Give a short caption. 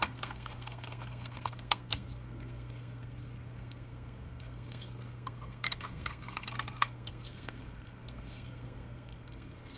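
Scattered small plastic clicks and taps as a Logitech G Pro Wireless mouse's shell is fitted back together and its bottom screws are driven in with a small screwdriver, over a steady low hum.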